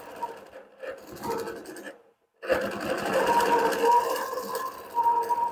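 Innova Classic 22-inch longarm quilting machine running, its needle stitching through the quilt layers as the head is guided by hand in free-motion quilting. The sound cuts out briefly near the middle, then runs on louder.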